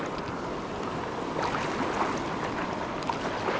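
Fast, shallow mountain river rushing over a rocky riffle close by, a steady wash of whitewater.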